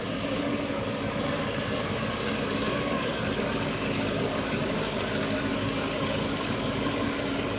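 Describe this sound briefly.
JCB 3DX backhoe loader's diesel engine running steadily as the machine drives across the dirt.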